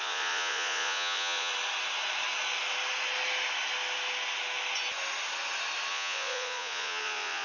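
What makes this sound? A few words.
router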